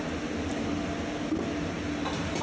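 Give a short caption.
A few sharp metallic clicks and clunks as the hinged sheet-steel cover of a machine's main disconnect switch box is handled, unlatched and swung open.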